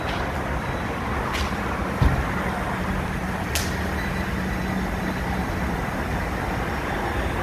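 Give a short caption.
Steady low rumble of vehicle and traffic noise at a gas station forecourt.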